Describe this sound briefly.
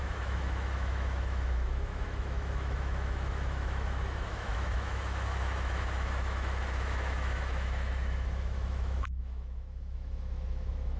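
Heavy truck engine running steadily with a deep low rumble.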